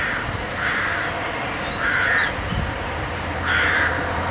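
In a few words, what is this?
crow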